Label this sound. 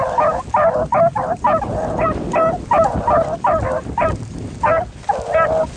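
beagle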